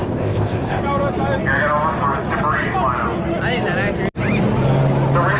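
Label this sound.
race car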